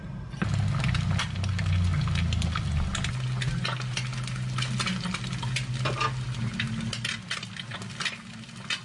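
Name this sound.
frying food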